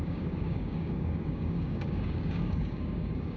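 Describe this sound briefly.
Car driving along a paved road, heard from inside the cabin: a steady engine hum under continuous tyre and road noise.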